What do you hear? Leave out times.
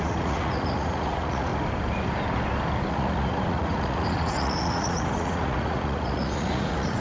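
Small birds chirping in short repeated trills over steady wind noise on the microphone.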